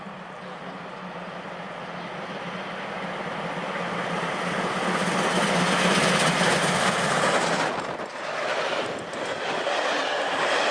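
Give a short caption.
Steam-hauled special train running through the station.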